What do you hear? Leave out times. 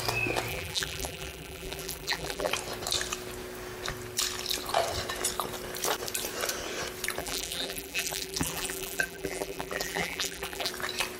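Close-miked eating: a person chewing and biting curry-soaked meat eaten by hand, with irregular crunches and wet mouth clicks. A faint steady hum runs underneath.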